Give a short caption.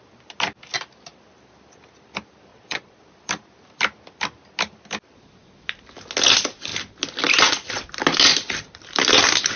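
Hands squeezing and kneading slime.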